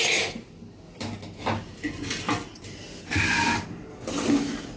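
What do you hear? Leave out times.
Stainless steel plates and bowls clattering as they are set down and moved on a counter: about half a dozen separate knocks, a few with a short metallic ring.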